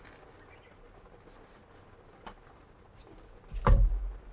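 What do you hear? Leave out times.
Steady patter of heavy rain on the camper, with small scattered clicks of a knife cutting around an avocado's pit.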